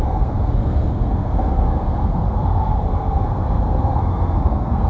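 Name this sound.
rumble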